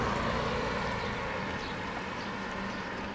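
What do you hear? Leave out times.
Road traffic.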